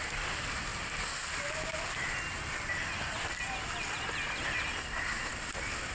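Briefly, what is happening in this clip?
Zebu cattle and a calf pulling at and chewing a pile of cut CO(FS) 29 fodder sorghum: scattered crackles and rustles of the stalks over a steady outdoor hiss.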